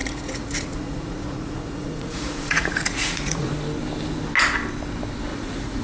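Eggshell being pulled apart over a glass bowl: a few faint clicks and crackles, then one sharper click about four and a half seconds in. A steady low hum runs underneath.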